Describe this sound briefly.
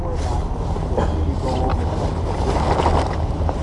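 Handling noise from a camera being moved about and set down on a dock.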